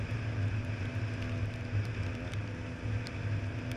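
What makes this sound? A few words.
motorcycle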